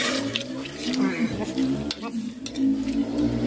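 A metal ladle stirring thick tripe curry in a metal pot, with repeated clinks and scrapes against the pot. A voice talks under it.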